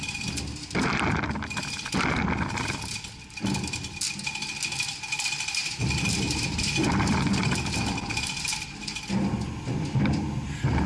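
A heavy Marley Geareducer gearbox being shifted on steel floor grating, scraping and knocking in irregular bursts a second or a few long. A faint steady high whine runs underneath.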